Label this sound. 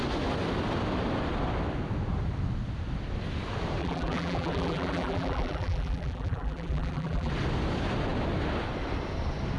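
ocean surf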